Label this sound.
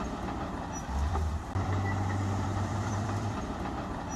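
construction machinery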